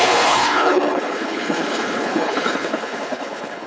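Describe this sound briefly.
Passing commuter train's air horn sounding two long blasts as it approaches.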